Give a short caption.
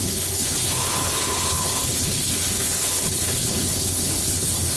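Gantry CNC machining center peck drilling with coolant spraying at the tool: a steady loud hiss over a low machine hum.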